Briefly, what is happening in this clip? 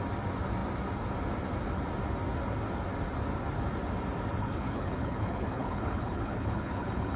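Tsukuba Express train running through a tunnel, heard from inside the front car: a steady rumble of wheels on the rails.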